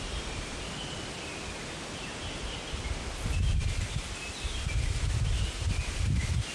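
Wind gusting on the microphone under a steady hiss, the low buffeting growing stronger from about halfway through, with birds chirping faintly above it.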